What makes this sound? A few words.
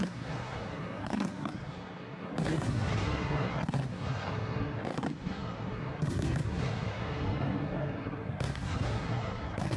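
fireworks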